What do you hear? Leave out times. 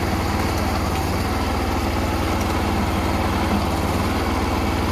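Small engine idling steadily with an even, unchanging hum.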